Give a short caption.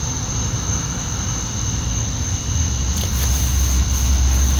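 Crickets chirping in a steady night chorus.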